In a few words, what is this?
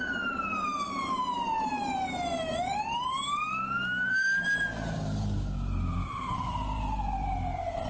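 fire engine siren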